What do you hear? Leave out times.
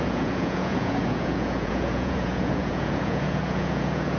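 Engines of the half-scale UHAC amphibious connector running steadily, a low hum under an even wash of water churned up by its tracks inside the ship's well deck.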